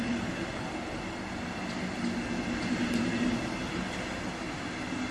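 Double-deck regional train coaches rolling past on the track: a steady rumble of wheels on rails with a low hum and a few faint clicks.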